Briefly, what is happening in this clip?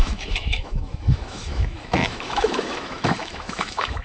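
Scattered knocks and clatter of gear being handled in a kayak.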